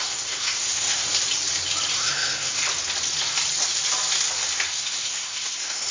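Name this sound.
frying food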